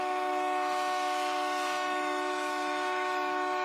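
Diesel locomotive's air horn sounding one long, steady blast, several notes at once forming a chord.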